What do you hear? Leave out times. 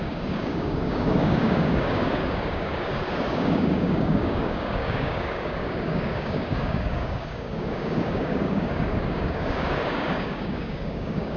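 Sea surf.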